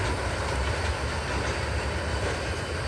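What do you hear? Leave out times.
Freight train boxcars and a tank car rolling past, their wheels on the rails making a steady low rumble.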